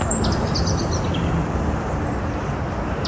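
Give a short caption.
Steady rush of surf on a sandy beach at night.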